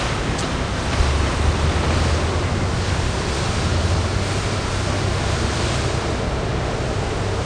collab-20220426 PlacaLlucmajor Transit Noisy
Urban Ambience Recording in collab with La Guineueta High School, Barcelona, April-May 2022. Using a Zoom H-1 Recorder.
Noisy, Transit, Wind